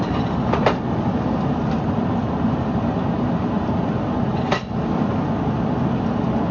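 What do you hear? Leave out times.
Steady low kitchen hum, like a running cooker fan.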